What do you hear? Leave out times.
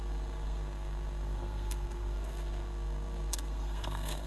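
Potato crisps being handled and eaten: a few sharp clicks.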